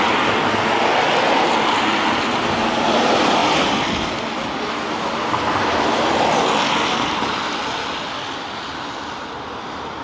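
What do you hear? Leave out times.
Street traffic: cars passing one after another on a wet road.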